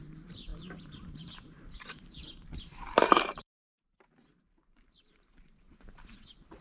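Small bird singing a short falling chirp over and over, about twice a second. About three seconds in, a loud harsh sound lasts half a second; the sound then cuts out for a second and a half before the chirping returns, fainter.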